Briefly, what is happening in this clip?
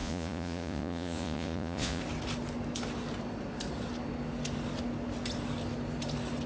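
Light handling noise on a kitchen counter: a few sharp, separate clicks and taps.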